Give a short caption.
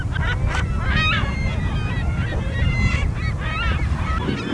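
Wading shorebirds calling.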